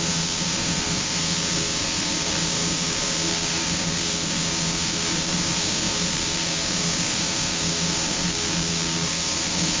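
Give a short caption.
Steady electrical hum, several steady tones stacked together, under a loud, even hiss. Nothing else is heard.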